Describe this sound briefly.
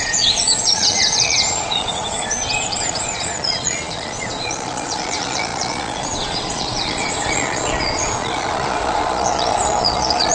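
Songbirds chirping and singing rapid trills, many calls overlapping throughout.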